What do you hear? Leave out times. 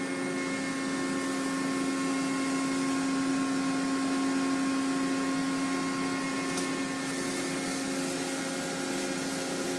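Centrifugal finishing machine running with a steady hum of several held tones over a hiss.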